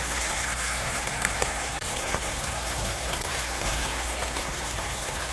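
Pasta cooking water sizzling and bubbling steadily in a frying pan with hot olive oil and fried green onion, coming up to a simmer. There are a few faint ticks.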